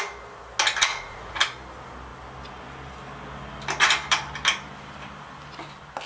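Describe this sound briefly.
Metal tools clinking against bolts and a belt pulley as parts are fitted and tightened: about a dozen sharp, irregular clinks.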